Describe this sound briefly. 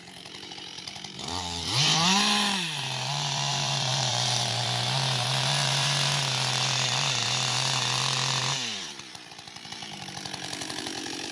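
Husqvarna 560XP two-stroke chainsaw idling.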